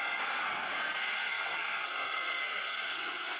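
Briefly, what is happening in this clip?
Boeing 757 jet engines on landing approach: a loud roar with several high whining tones that slide slightly lower as the aircraft passes.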